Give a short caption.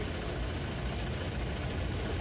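Murmur of a crowd of onlookers over a steady low rumble.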